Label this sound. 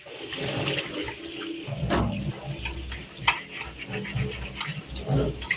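running water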